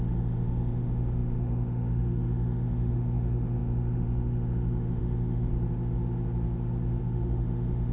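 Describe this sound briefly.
Microwave oven running on high: a steady electrical hum with a strong low buzz.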